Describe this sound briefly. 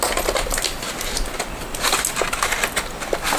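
Tecware Phantom mechanical keyboard being handled: irregular sharp clicks and knocks as it is taken out of its plastic cover and set down, with its keys clicking as they are pressed.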